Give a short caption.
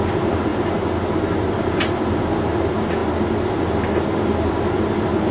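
Hoover Link X Care condenser dryer running mid-way through a Rapid 45 drying cycle: a steady hum and rumble from the turning drum, motor and fan, with a few faint clicks.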